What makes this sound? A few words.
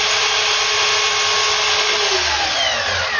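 power tool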